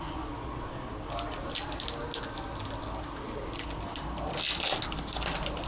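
Foil wrapper of a Goodwin Champions trading-card pack being torn open and crinkled by hand: scattered crackles, loudest a little before the end.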